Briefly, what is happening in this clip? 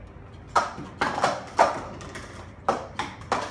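Plastic sport-stacking cups being stacked up and down fast on a stacking mat: runs of quick plastic clacks and taps, with short pauses between runs.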